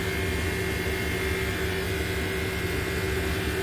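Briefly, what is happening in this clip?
Electric dog grooming clippers running steadily as they cut through a dog's coat.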